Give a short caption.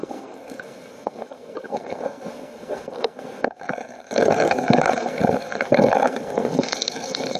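The suction nozzle of a 2-inch GoldiBox electric backpack dredge pulling water and gravel off the streambed, heard underwater: a gurgling rush with a clatter of stones.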